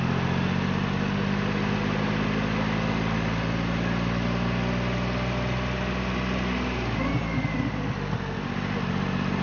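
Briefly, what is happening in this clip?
Triumph Rocket 3's inline three-cylinder engine under way on the road. Its note climbs as it pulls.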